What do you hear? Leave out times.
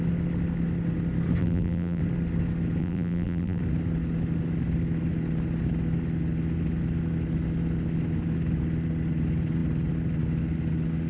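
Rotax 582 two-stroke engine and two-blade propeller of a Spectrum Beaver ultralight running at steady power while the aircraft rolls along a paved runway at high taxi speed. The engine note holds one even pitch throughout.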